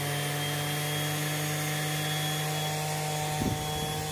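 Bosch Professional random orbital sander running freely in the hand with no load, a steady motor hum and whine at full speed just after being switched on. A brief knock about three and a half seconds in.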